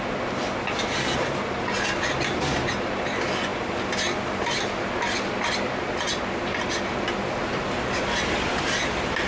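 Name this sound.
spoon on plate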